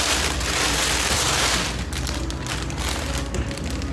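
Packaging rustling and crinkling as a mail-order package is handled, loudest in the first two seconds and quieter after, over a low steady hum.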